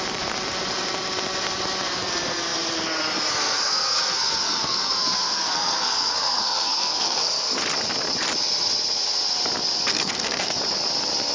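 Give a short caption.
42cc two-stroke chainsaw engine driving a homemade go-kart, running hard with its pitch falling and rising as the throttle is worked.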